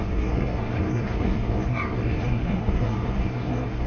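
Vehicle engines idling steadily in a low hum, with a short high chirp about two seconds in.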